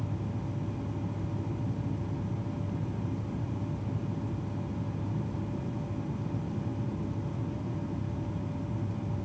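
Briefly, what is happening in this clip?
Cabin noise of a Bombardier Dash 8 Q400 on approach: the steady drone of its Pratt & Whitney PW150A turboprops and six-bladed propellers, a deep propeller hum with a thin steady whine above it.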